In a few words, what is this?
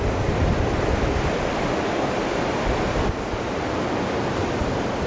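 ocean waves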